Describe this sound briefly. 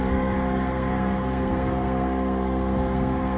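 Boat motor running steadily at an unchanging engine speed, a constant hum with a mechanical drone.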